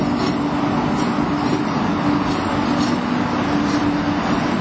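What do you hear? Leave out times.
Railway locomotive running close by: a steady mechanical drone with two held low tones.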